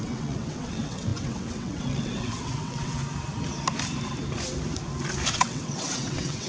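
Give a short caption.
Indistinct background voices over steady outdoor ambience, with a few sharp clicks and crackles.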